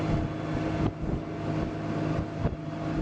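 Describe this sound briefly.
Small motorboat's engine running at a steady low speed as the boat cruises, with wind buffeting the microphone.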